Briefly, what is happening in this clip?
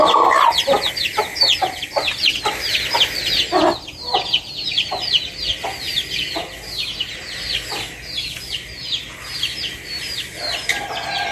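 Chickens calling in a cage: several loud clucks and squawks.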